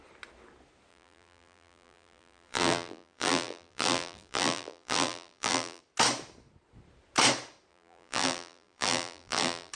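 A WE Mauser M712 gas blowback airsoft pistol firing twelve semi-automatic shots, starting about two and a half seconds in. Each shot is a sharp crack of the cycling bolt, about two a second, with a slightly longer gap partway through. The run empties the magazine, which is still full of gas pressure on the last shot.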